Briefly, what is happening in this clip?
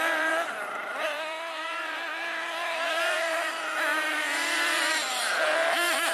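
Small nitro engine of a radio-controlled truggy running at high revs, a high-pitched whine that mostly holds steady, with brief dips and rises in pitch as the throttle is worked.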